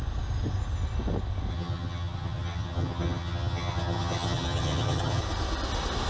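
BNSF train passing at trackside, a loud steady low rumble.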